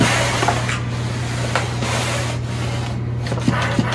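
Shark S1000WM steam mop running: a steady low hum with a hiss and rubbing as the mop pad is pushed over a concrete floor, with a few light clicks.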